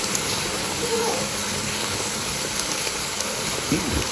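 Diced onions and tomatoes sizzling gently in a frying pan.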